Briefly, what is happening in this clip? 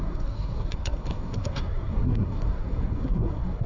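Wind rumbling on the microphone of a moving bicycle, with its tyres rolling on a paved trail: a steady low noise.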